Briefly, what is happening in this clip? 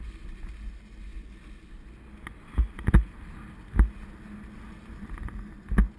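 Mountain bike ridden along a leaf-covered forest singletrack: a steady rush of tyres and wind, broken by frequent knocks and rattles as the bike jolts over bumps, several in quick clusters.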